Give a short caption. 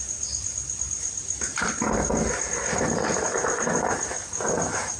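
Hands crushing and crumbling reformed gym chalk balls: dry crunching and crackling as the pressed chalk breaks and sifts to powder, with soft thuds as lumps are squeezed and dropped.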